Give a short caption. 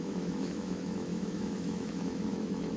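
Federal Signal STH-10A outdoor warning siren sounding a steady tone during a test.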